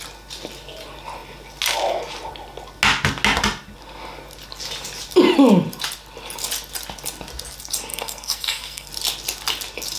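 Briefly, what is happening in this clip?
Hard-boiled eggs being cracked and peeled by hand: eggshell crackling and shell pieces clicking against ceramic plates, in scattered sharp clicks with quiet gaps between.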